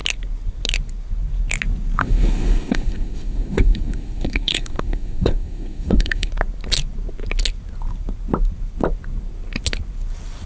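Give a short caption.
Wet mouth and lip sounds close to the microphone: irregular sticky clicks and smacks as lips coated in glossy lip tint part and press together.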